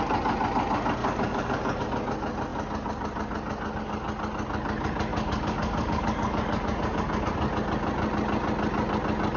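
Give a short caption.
John Deere 730 Diesel tractor's two-cylinder diesel engine running with a fast, even, noisy firing beat, heard from the operator's seat.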